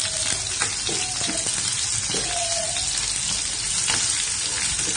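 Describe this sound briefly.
Sliced red chilies, garlic and shallots sizzling in hot oil in a non-stick frying pan: a steady frying hiss that began when the chilies went in. A wooden spatula stirs them, with faint scraping taps against the pan.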